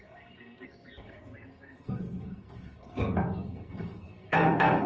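A bird chirping in a quick, even run for the first two seconds, then a few thuds and knocks of footsteps in a farm trailer as someone climbs out, the two loudest close together near the end.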